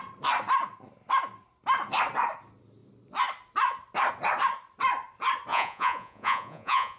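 Two Boston terriers barking back and forth at each other in a rapid string of about twenty short, sharp barks, with a brief pause about two seconds in. The barking stops shortly before the end.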